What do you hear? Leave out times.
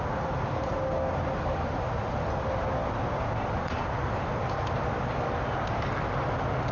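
A volleyball being hit by players' hands and arms.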